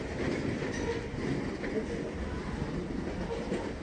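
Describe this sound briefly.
Freight train rolling past close by: a steady low rumble with steel wheels clicking and knocking over the rails.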